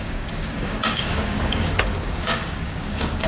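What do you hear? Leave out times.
Metal clinks and knocks as a coil-spring compressor is handled against a car's front strut and coil spring: about five sharp clicks.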